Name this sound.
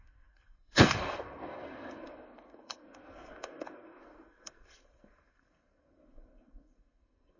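shotgun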